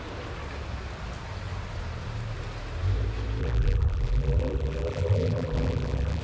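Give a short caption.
Heavy rain pouring steadily onto a paved city street.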